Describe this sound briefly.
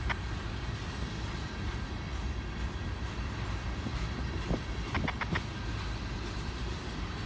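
Empty covered hopper cars of a freight train rolling past with a steady low rumble.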